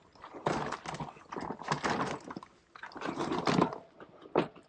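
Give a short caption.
Irregular crunching and scuffing of footsteps on rocks and an e-bike being walked over them, its tyres and frame rattling.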